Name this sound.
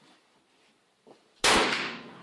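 rifle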